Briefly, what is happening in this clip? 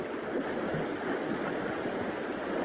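Shallow mountain river rushing over stones, a steady water noise. It becomes fuller while people and dogs wade through it.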